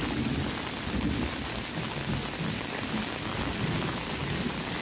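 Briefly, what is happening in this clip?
Heavy rain falling steadily.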